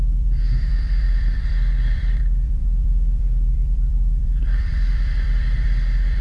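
Two drags of about two seconds each on a Cthulhu V2 rebuildable tank atomizer, a 0.29 ohm dual-coil build fired at 50 watts: a steady hiss of air drawn through the airflow holes past the firing coils. A steady low hum sits underneath.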